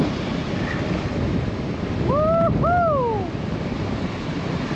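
Wind rushing over the microphone of a camera on a moving motorcycle, a loud steady rumbling rush. About two and a half seconds in, two short tones rise and then fall, one after the other.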